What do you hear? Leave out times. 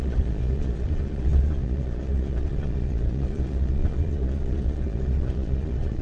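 Steady low rumble inside the cabin of an Airbus A330-300 with its Rolls-Royce Trent 700 engines running, the sound of the airliner waiting to take off.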